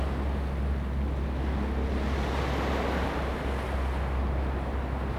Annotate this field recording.
At the beach, Sound of the waves, Zoom H2n MS+XY